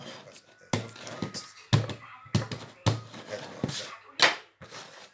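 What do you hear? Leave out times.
A steel meat cleaver chopping down onto a painted EVA-foam prop butcher's block, a dozen or so irregular dull thuds.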